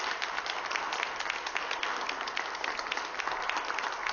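A small group applauding, a round of clapping, with one person's hands clapping close by.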